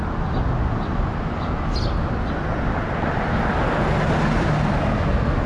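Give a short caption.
Street traffic: a vehicle's engine running steadily.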